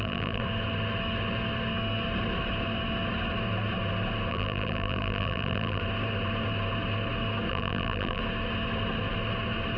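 Dirt late model race car's V8 engine heard from an in-car camera, running with a steady, unchanging drone and no revving.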